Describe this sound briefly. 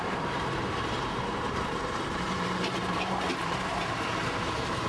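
Heavy-haul rig driving by on the highway: the tractor's Caterpillar diesel engine drones and the many trailer tyres hiss, loudest as it passes. After a sudden change the rig's running is heard from inside a car driving alongside, mixed with that car's own steady road noise.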